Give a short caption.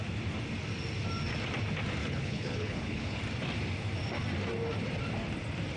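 Diesel passenger train on the Thai Nam Tok line pulling out of the station, heard from inside an old third-class carriage.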